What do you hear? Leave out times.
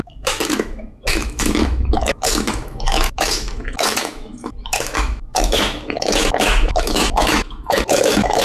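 Close-up biting and crunching into the hard chocolate shells of Magnum Double Raspberry ice cream bars.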